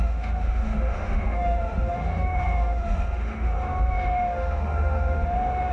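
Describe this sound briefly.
AFE SS Series disc mulcher on a CAT 299D compact track loader running and chewing through brush and saplings: a deep diesel rumble under a steady high whine that sags and recovers a few times, with scattered sharp cracks and crunching of wood.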